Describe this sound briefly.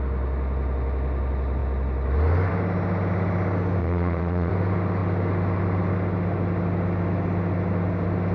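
Hydraulic excavator's diesel engine running steadily.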